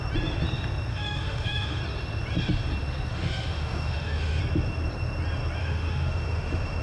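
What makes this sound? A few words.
animal calls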